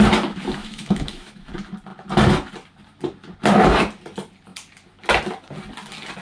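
Packing tape on a cardboard box being slit with a blade and torn, then the cardboard flaps scraping and rustling as they are pulled open. It comes as several short noisy bursts, the loudest about half a second and three and a half seconds in.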